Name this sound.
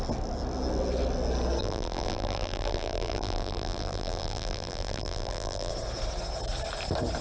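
boat deck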